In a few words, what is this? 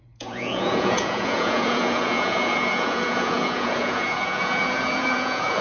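vacuum cleaner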